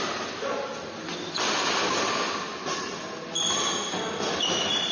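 Badminton rally: rackets striking the shuttlecock with sharp cracks that echo, the loudest about one and a half seconds in and several lighter hits after it. Shoes squeak briefly on the court near the end.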